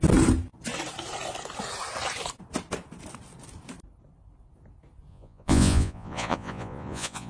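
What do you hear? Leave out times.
A string of close handling sounds: rustling, scraping and clicks as fabric, gloves and plastic packaging are picked up and handled, in separate bursts.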